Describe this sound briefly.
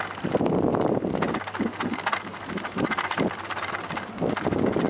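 Bicycle rolling over a wooden plank boardwalk.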